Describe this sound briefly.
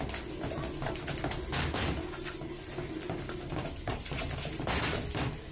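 Ripe bananas being pounded and mashed by hand in a plastic bowl: irregular knocks and scrapes of the utensil against the bowl.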